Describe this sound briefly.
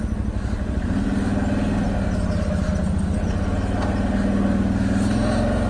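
CFMoto X8 ATV's V-twin engine running steadily under throttle on a rough trail, its pitch rising and falling a little as the throttle changes.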